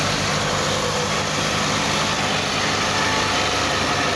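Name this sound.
thresher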